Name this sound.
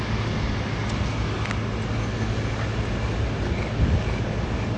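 vehicle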